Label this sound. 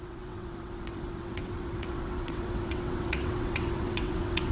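scissors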